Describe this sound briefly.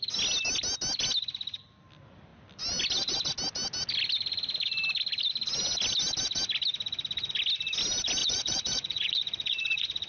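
Bird-lure recording of the prenjak kepala merah, a small songbird, giving fast, high chattering trills in repeated phrases over a steady high-pitched tone. The track cuts off abruptly and restarts several times, leaving short gaps.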